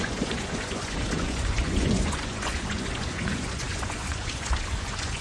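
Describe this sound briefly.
Steady rain falling.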